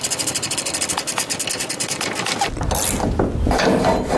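Ratchet wrench clicking rapidly and evenly as it turns the threaded rod of a bushing press tool, drawing the large rear swing-arm bushing out of the control arm. The clicking stops a little under three seconds in, followed by a knock and some scraping.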